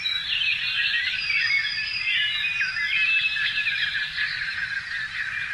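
A chorus of many small birds singing and chirping at once, a busy tangle of short high warbles and trills, fairly quiet.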